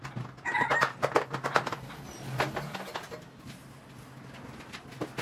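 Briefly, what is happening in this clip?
Knocks and footsteps as a man climbs down an aluminium stepladder and walks across a hard floor.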